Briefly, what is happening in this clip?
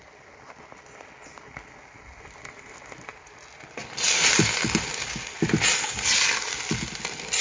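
Beef steak pieces cooking in their own juice in a stone molcajete over a wood fire.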